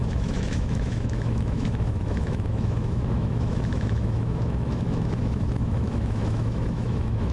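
Truck driving on a wet, rutted mud road, heard from inside the cab: steady engine hum with tyre and road noise.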